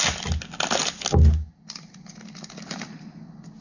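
Foil Pokémon booster pack wrapper crinkling and being torn open, in loud rustling bursts over the first second and a half with a thump near their end, then faint crinkles.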